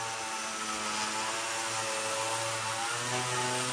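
Electric palm sander running steadily while sanding a bare pine tabletop, its motor hum and the rasp of sandpaper on wood constant, the pitch wavering slightly as pressure changes.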